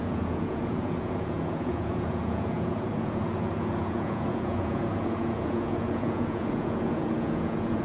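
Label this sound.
power sander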